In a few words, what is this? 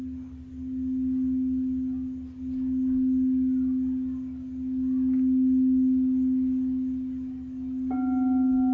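crystal singing bowl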